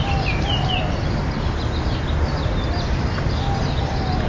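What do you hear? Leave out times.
Small birds chirping and twittering in scattered bursts.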